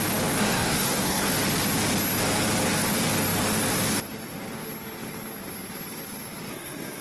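Steady noise of a parked Sea King helicopter's engines running, with a thin high whine. About four seconds in, the level drops abruptly to a quieter steady noise.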